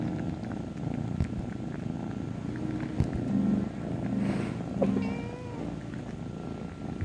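Kitten purring softly in a low, pulsing rumble while kneading a fleece blanket, with a brief high chirp about four and a half seconds in.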